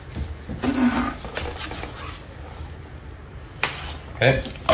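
Curved boning knife slicing through a large boneless beef chuck roll, mostly faint, with a short low hum-like sound about half a second in. Near the end come a few knocks and one sharp click as the knife reaches the cutting board and the roast slab comes free.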